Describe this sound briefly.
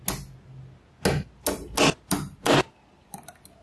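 Small magnetic balls clicking and snapping together as rows of balls are pressed onto a growing block, in rapid irregular clicks, with a few longer stretches of rattling as many balls shift at once.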